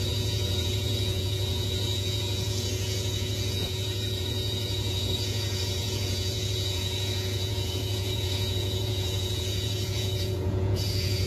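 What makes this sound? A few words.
locomotive engine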